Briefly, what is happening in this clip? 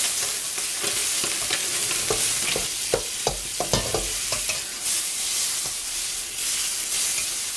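Tomato and egg frying in a pan, a steady high sizzle with crackles.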